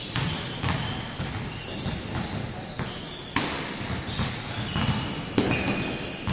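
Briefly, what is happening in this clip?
Several basketballs bouncing unevenly on a gym floor as many players dribble at once, with short squeaks.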